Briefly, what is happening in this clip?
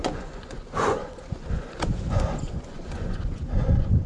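Mountain bike riding over a bumpy, leaf-covered dirt trail: tyres rolling on soil and leaves, with irregular low thuds and clattering knocks from the bike as it jolts over the bumps.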